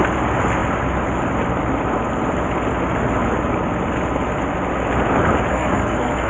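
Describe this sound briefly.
Steady sound of a fishing boat at sea: the engine running low and even under the wash of water along the hull.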